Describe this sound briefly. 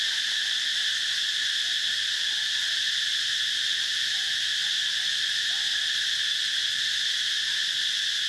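A loud insect chorus buzzing steadily without a break, a high even drone with no pauses, and faint short calls now and then underneath.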